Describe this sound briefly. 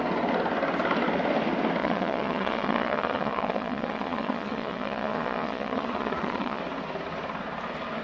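A military UH-60 Black Hawk helicopter flying overhead, its rotor and engine noise steady throughout and rising and falling in loudness several times as it circles, with some voices underneath.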